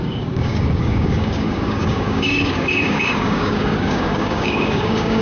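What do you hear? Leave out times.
Steady road traffic noise.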